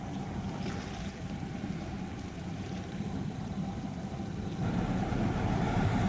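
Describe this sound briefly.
Tugboat's diesel engines running steadily while underway, a low drone with water wash and wind noise.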